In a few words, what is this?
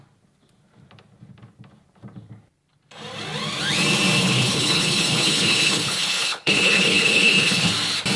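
cordless drill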